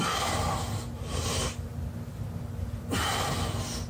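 Heavy breathing of a man straining to hold a headstand: two strong, forceful exhales about three seconds apart, with a softer breath in between.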